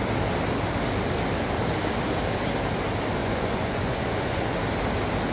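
Sea surf washing steadily: an even, deep rush with no single wave standing out.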